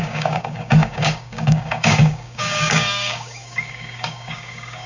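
Floppy disk being pushed into a Panasonic SuperDisk 240 drive: a few sharp clicks as the 720K double-density disk seats, then the drive's motor whirs up for about a second and settles into a faint steady whine as it spins the disk.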